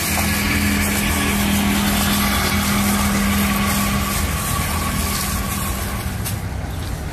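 A motor vehicle's engine running with a steady hum, fading out about six seconds in.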